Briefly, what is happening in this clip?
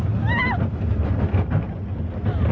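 Riders screaming and whooping on a small roller coaster.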